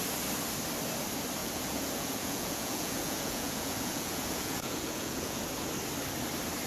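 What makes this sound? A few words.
river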